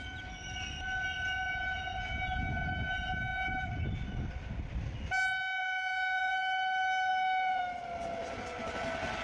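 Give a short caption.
Train rumble with short, intermittent high squeals.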